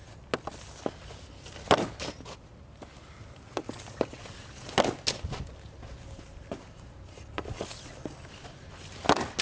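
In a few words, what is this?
hockey stick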